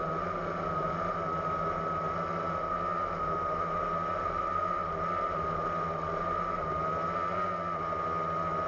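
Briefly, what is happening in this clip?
Blade 350 QX quadcopter's brushless motors and propellers whining steadily, one high tone wavering slightly in pitch over a lower hum, heard through the GoPro mounted on the drone.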